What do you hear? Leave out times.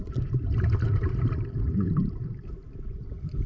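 Muffled underwater water noise picked up by a GoPro in its waterproof housing while a swimmer moves through shallow water.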